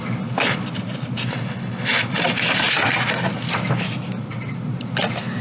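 Pages of a paper picture book being handled and turned: several short paper rustles and crackles, over a faint steady low hum.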